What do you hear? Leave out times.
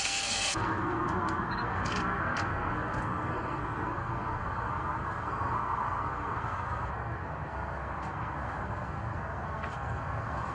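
Electric centrifugal water pump running with water spraying hard from a hose fitting.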